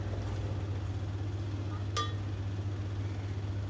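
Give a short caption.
Spatula stirring chicken and masala in an aluminium cooking pot: scattered scrapes and knocks against the pot over a steady sizzle and a constant low hum.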